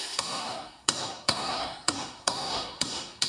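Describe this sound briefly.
Hand metalwork on a rusty 19th-century iron padlock.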